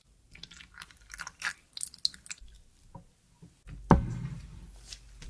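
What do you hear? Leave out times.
Silicone spatula stirring thick melted dark chocolate in a ceramic bowl, with soft wet, squishy strokes.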